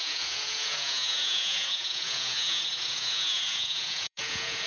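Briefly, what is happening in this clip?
Handheld electric power tool working wood, its high whine dipping and rising again and again as it is pressed into the work and eased off.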